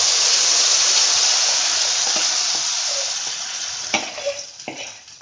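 Wet rice-and-sugar batter sizzling in very hot ghee in a steel kadhai, loud at first and gradually dying down as the batter goes in all at once. A few light knocks come near the end.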